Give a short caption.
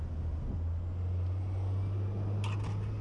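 Street traffic heard from a moving bicycle beside lines of cars.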